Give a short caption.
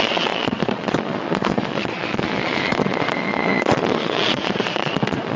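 A fireworks display in a dense barrage.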